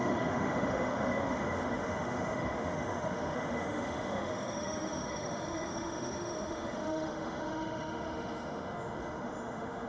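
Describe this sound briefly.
ICE high-speed train rolling slowly through the station.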